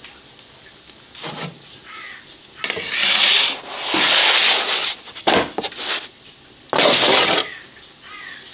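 A series of rough scraping strokes, faint at first, then four loud ones each up to about a second long, and a faint one near the end.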